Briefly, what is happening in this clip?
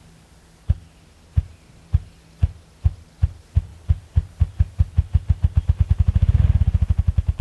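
Male ruffed grouse drumming with its wings.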